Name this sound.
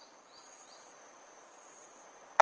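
felling wedge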